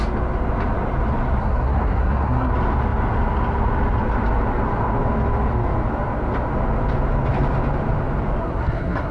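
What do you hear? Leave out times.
Solaris Urbino 18 articulated city bus under way: a steady engine and road rumble.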